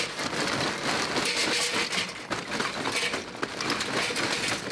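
Large lumps of quebracho lump charcoal poured into a metal chimney starter, clattering continuously against the metal and against each other.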